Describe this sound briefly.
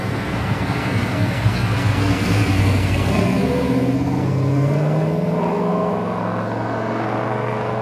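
Classic American cars accelerating away one after another.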